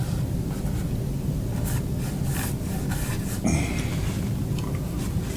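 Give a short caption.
Paintbrush stroking across a wet oil-painted canvas, a few faint scratchy strokes over a steady low hum.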